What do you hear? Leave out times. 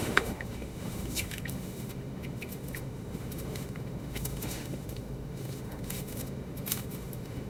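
Close-up mouth sounds of chewing and biting salad, with soft crunching of lettuce and scattered clicks of a fork in a plastic container, over a steady low hum.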